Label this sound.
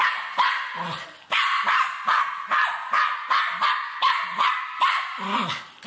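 dog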